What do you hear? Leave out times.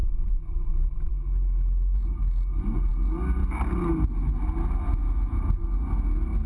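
Triumph TR6's fuel-injected straight-six engine running at a steady pitch.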